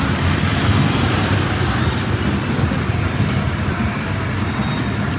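City street traffic: motor scooters running past, making a steady low rumble.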